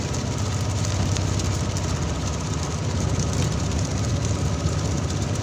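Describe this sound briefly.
Fishing boat's inboard engine running steadily with a low drone, under a continuous hiss of water spray and sea.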